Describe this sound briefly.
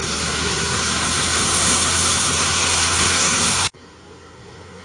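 Valtra T151 tractor's 6.6-litre six-cylinder diesel engine running steadily, heard in three abrupt cuts.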